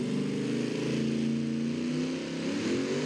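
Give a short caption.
Super modified two-wheel-drive pulling truck's racing engine at full throttle while pulling the sled.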